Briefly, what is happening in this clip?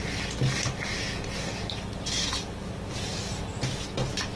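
Rolling pin rolling out yeast bread dough on a floured countertop: a faint rubbing, with a few soft knocks as the pin meets the board.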